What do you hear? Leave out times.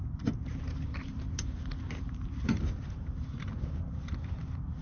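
Scattered sharp clicks and taps as a clamp meter and its test leads are handled against a gas pack's sheet-metal cabinet, a few louder knocks among them, over a steady low rumble.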